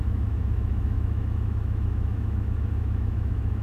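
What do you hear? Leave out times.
Steady low drone of a ship's engine-room machinery running.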